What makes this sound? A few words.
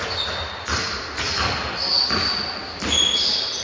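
bouncing ball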